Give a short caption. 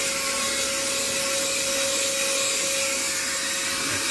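Handheld vacuum cleaner running steadily with a constant whine.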